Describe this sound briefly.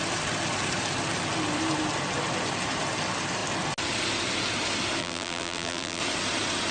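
Chunks of chicken breast frying in olive oil in a hot non-stick pan on a gas hob, sizzling steadily.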